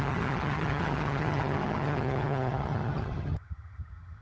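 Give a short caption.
A heavy motor vehicle passes close by.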